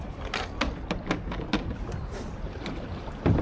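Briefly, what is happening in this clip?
Laser (ILCA) sailing dinghy under way, with wind buffeting the microphone.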